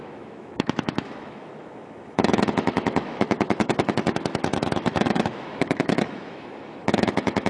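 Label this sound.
machine gun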